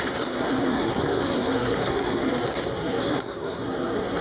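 Plastic wrappers of Shopkins toy packs crinkling as they are handled and pulled open, with scattered small clicks and one sharp click about three and a half seconds in, over a steady low hum.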